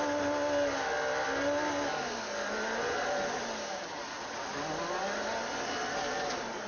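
City bus engine heard from inside the cabin, running under way. Its pitch holds steady at first, then falls and rises again a few times through the middle as the bus slows for a corner and pulls away.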